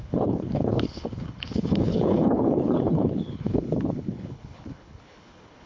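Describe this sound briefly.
Wind buffeting the microphone in uneven gusts of low rumbling noise.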